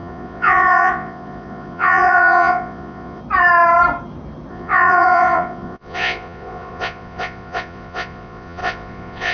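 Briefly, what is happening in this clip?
Persian-type long-haired, flat-faced cat meowing over and over.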